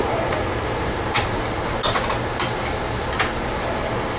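Light plastic clicks and taps at irregular moments, a cluster of them around the middle, as fingers work the connectors and latches of the scanner's flat ribbon cables on the printer's main board.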